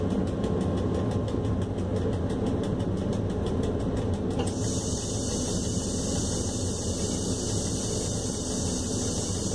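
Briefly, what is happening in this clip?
Cab noise of a PKP ET22 electric freight locomotive running along the line: a steady rumble with a low hum.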